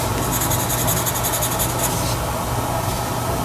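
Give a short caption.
Graphite pencil shading on sketchbook paper, faint, darkening the shadow areas.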